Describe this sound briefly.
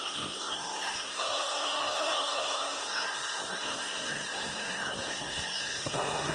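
Handheld angle grinder cutting through a clamped rectangular metal tube.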